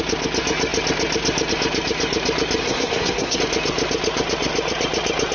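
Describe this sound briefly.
Eicher single-cylinder air-cooled diesel engine running a flat belt drive.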